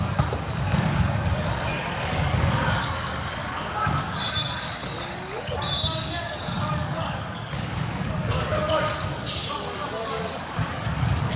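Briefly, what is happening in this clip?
Busy indoor volleyball gym echoing in a large hall: players' voices calling out and chattering over sharp thuds of volleyballs being hit.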